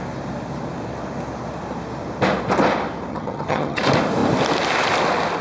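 Diving springboard banging as a diver takes off, about two seconds in, then a loud splash as he hits the pool water about a second and a half later, with spray and churning water for over a second.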